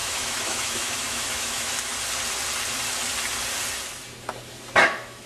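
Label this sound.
frying vegetables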